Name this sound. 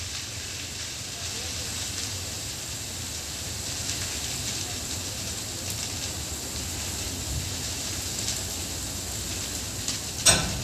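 brush fire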